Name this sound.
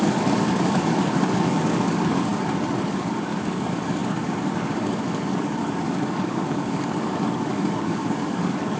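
car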